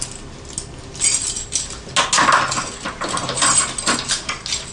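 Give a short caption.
Keys jangling with a long run of quick metallic clicks and rattles as a front door's locks are undone.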